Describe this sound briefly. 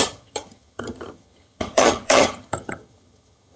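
Hammer blows on a flat steel bar, bending over a tab on a steel door-frame section.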